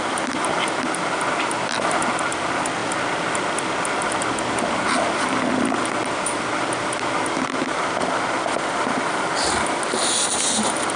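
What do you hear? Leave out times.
Handling noise: scattered small clicks and light rustles over a steady hiss.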